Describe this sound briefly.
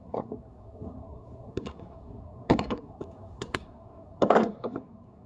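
A large plastic canister is picked up and handled, giving a string of light clicks and knocks.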